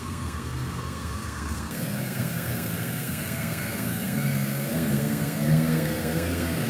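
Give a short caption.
Outdoor urban background with motor vehicles passing, engine pitch rising and falling. The background noise changes abruptly several times, where the footage is cut.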